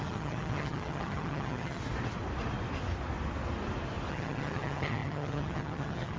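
Steady background noise of a busy outdoor market: a constant low rumble with a few faint short sounds over it.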